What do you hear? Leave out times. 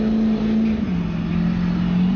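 Pickup truck engine held at high revs during a burnout.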